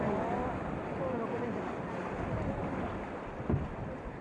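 Rushing white water of river rapids churning alongside a wooden boat. About three seconds in there is a single short thump.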